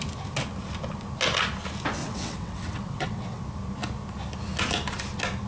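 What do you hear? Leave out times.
Small screwdriver turning and tapping on tiny screws in the plastic underside of a Lenovo Z50 laptop: an irregular run of sharp clicks and small knocks over a faint steady hum.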